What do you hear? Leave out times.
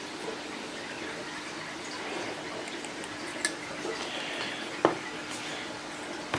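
Plastic food tubs and lids handled on a wooden table.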